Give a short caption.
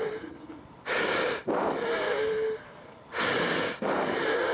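Labored, wheezing human breathing with a thin whistling note in the breaths.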